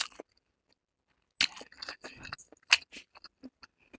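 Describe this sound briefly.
Close-miked eating of chowmein noodles: chewing and slurping in irregular short bursts, with sharp clicks scattered between them.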